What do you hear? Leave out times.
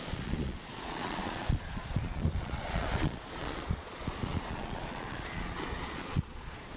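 Small waves breaking and washing up a sandy beach.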